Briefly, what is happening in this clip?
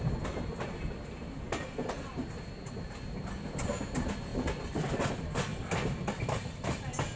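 Indian Railways passenger coach running along the line, its wheels clattering over rail joints under a steady rumble.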